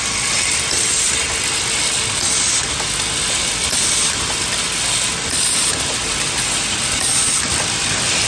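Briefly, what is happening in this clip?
Automatic bottle filling and capping machine running: a steady mechanical clatter.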